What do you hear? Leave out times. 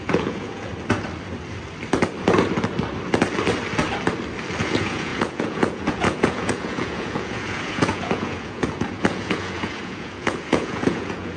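Fireworks display: aerial shells bursting.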